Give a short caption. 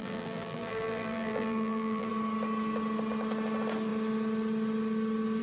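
Hydraulic wood-shavings baling press running with a steady hum from its motor and hydraulic pump. The hum changes tone several times as the press works through its cycle, and a few short knocks come from the machine.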